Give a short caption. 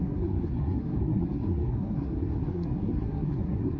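Cabin noise of a Boeing 737-800 taxiing: the steady hum of its CFM56 engines at idle over a low rumble from the wheels rolling on the taxiway, with occasional bumps.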